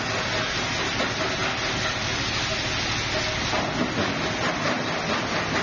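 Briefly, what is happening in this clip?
Jaw stone crusher running loaded: a loud, continuous clatter and grinding of rock being crushed, with crushed gravel rattling through a perforated drum screen and pouring out, pulsing quickly and evenly.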